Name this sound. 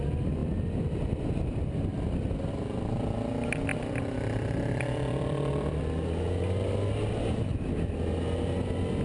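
motorcycle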